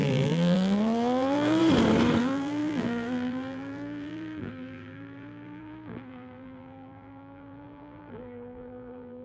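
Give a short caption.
Lamborghini Huracán V10 running steadily at the line.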